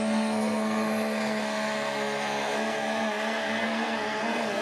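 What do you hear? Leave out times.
Turbocharged diesel pickup pulling a weight sled at full throttle, its engine held at high rpm under load with a high turbo whistle.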